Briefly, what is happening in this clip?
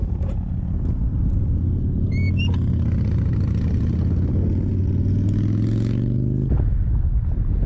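Suzuki DR-Z400SM's single-cylinder four-stroke engine, fitted with an FCR carburettor, running on the road. The engine note rises and falls with the throttle, with sudden steps in pitch as the gears change.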